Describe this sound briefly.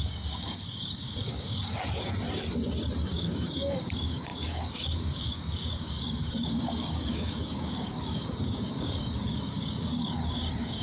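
A steady chorus of night insects chirping in a fast, even pulsing trill, with scattered faint knocks and rustles over it.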